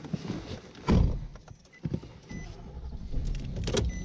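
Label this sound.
truck door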